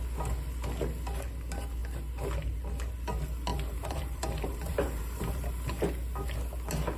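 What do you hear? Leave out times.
Sliced bitter melon stir-frying in a nonstick pan: a faint steady sizzle with irregular clicks and taps of wooden chopsticks against the pan.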